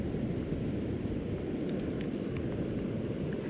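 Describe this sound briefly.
Wind buffeting the microphone over the steady rush of ocean surf breaking on the beach: a dense, even, low rumble.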